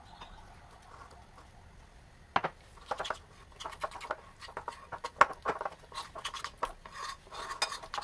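Metal spoon stirring a thick flour batter in a bowl. It scrapes quietly at first, then from about two and a half seconds in it clinks and knocks rapidly against the bowl as the batter is beaten.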